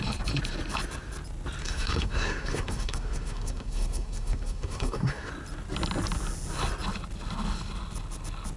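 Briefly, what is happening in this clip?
Rustling and scraping handling noise inside a parked car's cabin.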